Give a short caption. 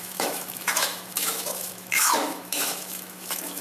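Steel ladle scraping and knocking against a metal kadai in irregular strokes as thick pearl millet halwa is stirred and mashed, with ghee sizzling underneath.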